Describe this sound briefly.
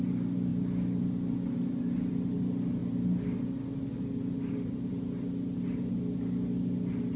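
A steady low machine hum of several tones held level.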